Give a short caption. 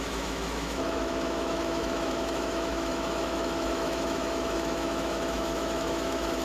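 Stuart centrifugal pump running at 3000 rpm while cavitating: a steady motor hum under a dense rattle like marbles or gravel passing through the pump and pipes. The rattle comes from vapour bubbles imploding because the inlet valve has been closed and the suction pressure starved.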